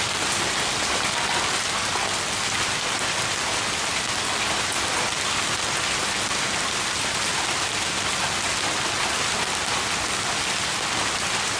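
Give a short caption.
Heavy rain falling steadily on a tin roof.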